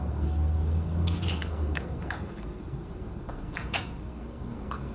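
Makeup containers being handled: a few short, sharp plastic clicks and taps spread over several seconds, with a low hum during the first two seconds.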